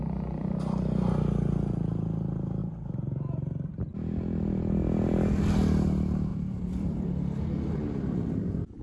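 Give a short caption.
Sport motorcycles passing one after another through a tight corner, about five passes. Each engine swells as it comes through, with its pitch rising and falling as the rider revs and eases off.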